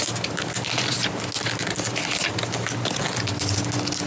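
Photocards being slid into the pockets of clear plastic binder sleeves: soft crinkling of the plastic with many light, irregular ticks and rustles.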